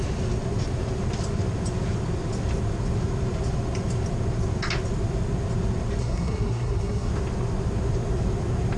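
Steady rumbling running noise inside the rear car of Amtrak's California Zephyr as the passenger train rolls along the track, with a brief sharp click about four and a half seconds in.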